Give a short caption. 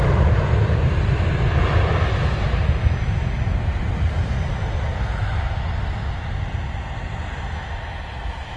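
Jet airliner's engines as the plane passes.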